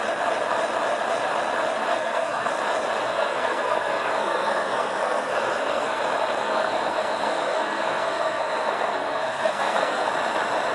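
Propane torch flame burning steadily: a loud, even rushing hiss of gas and flame with no breaks.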